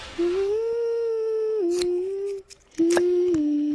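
A voice humming a slow tune in long held notes that step up and down, with a short pause partway through. A few soft clicks sound along with it.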